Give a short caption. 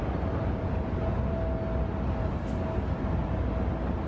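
Three DF4B diesel-electric locomotives running together in triple traction: a deep, steady engine rumble with a constant high whine over it.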